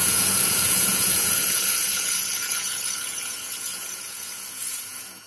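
Handheld laser welding torch running a weld on stainless steel: a steady hiss of shielding gas and weld sizzle that fades over the last few seconds and cuts off just before the end.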